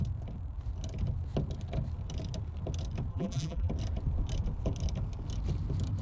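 Socket ratchet clicking in short strokes and metal clinking as a car battery terminal clamp is loosened, over a low steady rumble.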